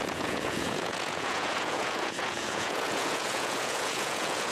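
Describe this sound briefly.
Honda CBR929RR FireBlade sport bike's inline-four engine running hard while riding across wet sand, under a steady rush of wind noise.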